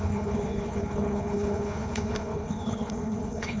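Road traffic: a passing vehicle's steady drone fades over the first second or so, leaving a low rumble of traffic, with a sharp click about two seconds in.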